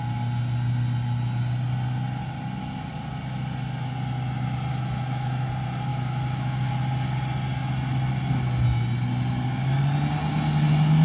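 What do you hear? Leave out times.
Off-road 4x4's engine revving under load on a steep climb.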